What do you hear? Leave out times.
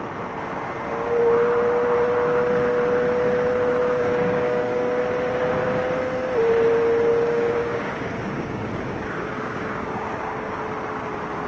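Yamaha inline-four sport bike engine running at high revs, heard from on board at speed.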